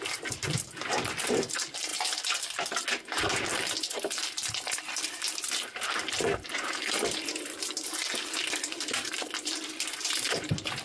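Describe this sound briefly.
Hands kneading, stretching and squeezing thick slime full of beads: dense, irregular wet squishing and crackling clicks.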